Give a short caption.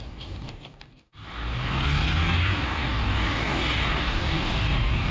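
Water spraying from a hose onto a soaked rug over a steady low motor hum.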